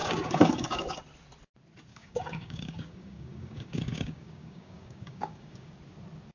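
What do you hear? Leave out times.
A white laundry product pours from a jug into a glass drink-dispenser jar.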